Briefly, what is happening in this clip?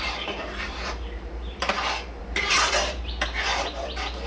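Metal spatula stirring thick curry gravy in a steel kadhai: repeated scraping strokes against the pan.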